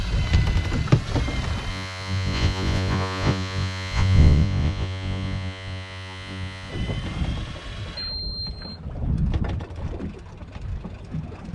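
Electric fishing reel's motor whining as it winds a fish up from depth, cutting off about eight and a half seconds in, followed by a short high beep. Low rumble of wind and water under it.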